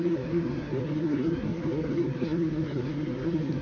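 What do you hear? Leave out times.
Steady cabin noise inside a Boeing 787 taxiing on the ground: an even rumble of the engines and airflow with a steady droning hum over it, neither rising nor falling.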